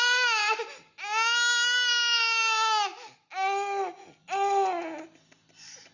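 Infant crying: two long wails of about two seconds each, then two short cries, stopping about five and a half seconds in.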